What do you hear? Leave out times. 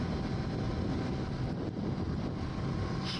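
Honda Shadow 750's V-twin engine running steadily at road speed, heard under heavy wind noise on the microphone.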